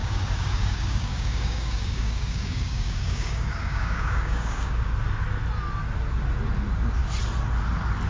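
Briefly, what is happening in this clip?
Steady outdoor background noise on a walk, with a continuous low rumble and faint voices, and a few brief knocks.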